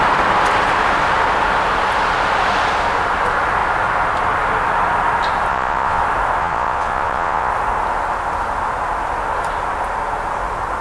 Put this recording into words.
some crack under the bridge. bumbkebees fly to the crack...